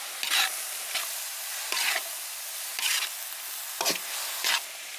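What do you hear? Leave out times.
Shredded cabbage, carrot and egg sizzling in a hot wok as a metal spatula stirs and tosses them. The spatula scrapes and clanks against the wok about a dozen times at irregular intervals over the steady sizzle.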